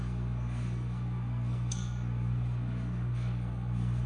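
A steady low electrical hum, with a single faint click about halfway through.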